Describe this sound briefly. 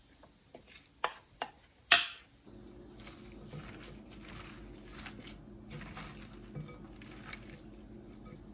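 Gloved hand mixing napa cabbage with chili paste in a glass bowl: faint, irregular squishing and rustling.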